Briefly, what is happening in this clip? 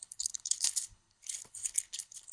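Thin plastic wrapper crinkling and crackling as it is handled and pulled off a pack of scrapbook papers.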